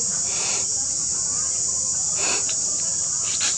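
A steady high-pitched chorus of insects, with three brief sounds close by: about half a second in, midway through, and near the end.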